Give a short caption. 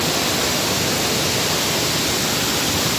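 Loud, steady rush of flowing water, an even hiss with no breaks or changes.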